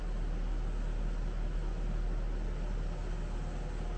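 Gondola cable-car station machinery running overhead, a steady low rumble from the turning bull wheel and drive gear.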